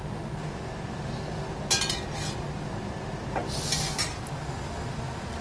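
A few faint clinks of kitchen utensils and dishes, about two, two and a half and four seconds in, over a steady low background hum.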